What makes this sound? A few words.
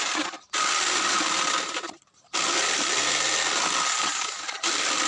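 power tool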